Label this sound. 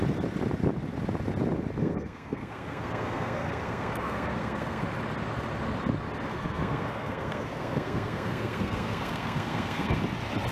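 siren, traffic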